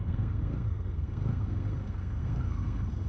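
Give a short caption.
Bajaj Pulsar NS motorcycle running steadily under way, its engine mixed with a heavy low wind rumble on the microphone.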